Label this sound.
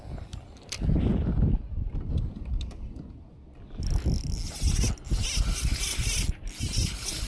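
fishing reel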